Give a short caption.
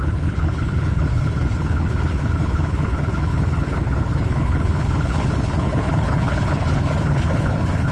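KAI CC201 diesel-electric locomotive running under power as it passes close by, a loud, steady, low diesel engine sound.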